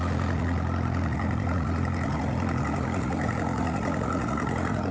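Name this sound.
tractor engine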